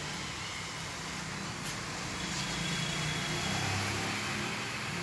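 A motor vehicle engine running nearby: a low rumble that swells to its loudest about three and a half seconds in and then eases off, over general traffic noise.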